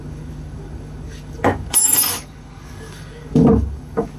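A small click, then a short metallic clink with a brief high ring about two seconds in. About a second and a half later comes a single loud knock of wood on the wooden workbench, followed by a faint click.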